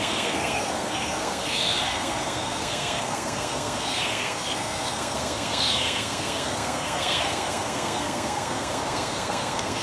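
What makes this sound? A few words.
bird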